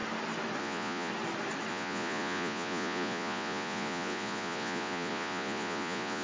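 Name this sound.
colored pencil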